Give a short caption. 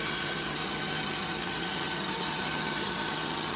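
Harbor Freight bandsaw sawmill running steadily, its gasoline engine under load as the band blade saws lengthwise through a clamped stack of boards.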